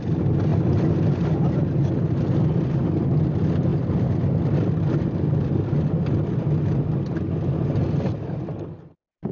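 Steady low rumble of a bus's engine and road noise, heard from inside the moving bus. It cuts off suddenly near the end.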